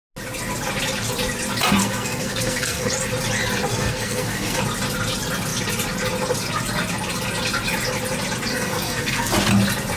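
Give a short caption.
Aquarium water sloshing and trickling as a hand works in the tank setting a submersible pump in place.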